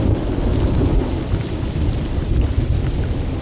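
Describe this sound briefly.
Thunderstorm.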